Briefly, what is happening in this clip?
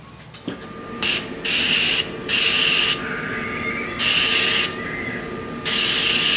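Aerosol can of Rust-Oleum rust blocker spraying in five short bursts of hiss, the last the longest, as the threaded rods are coated against rust.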